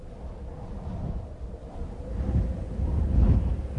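Film soundtrack of high-altitude wind: a deep rumbling rush that swells and is loudest about three and a half seconds in, with a faint steady tone held above it.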